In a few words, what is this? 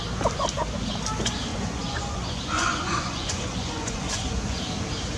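chicken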